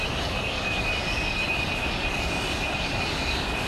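River rushing, a steady even noise with no breaks, with a thin high whine held steady over it.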